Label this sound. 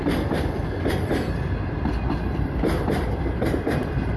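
train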